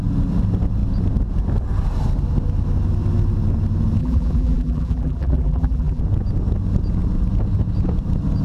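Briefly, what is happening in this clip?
Chevrolet Camaro engine and road noise heard from inside the cabin while driving.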